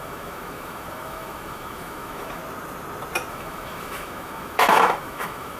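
Metal lantern parts (the sheet-steel ventilator and frame ring) being handled: a faint click past halfway, then one sharp metallic clank with a short ring about five seconds in, over quiet room tone.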